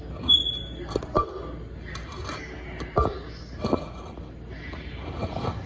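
Clear plastic cup being handled over a trapped spider, giving sharp clicks and taps every second or so, the loudest about a second in and about two and a half seconds in, with light rustling between.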